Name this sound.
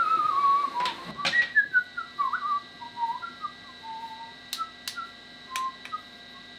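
whistling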